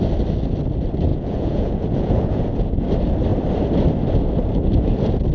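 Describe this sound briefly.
Strong wind buffeting the camera's microphone: a loud, steady, low rumble.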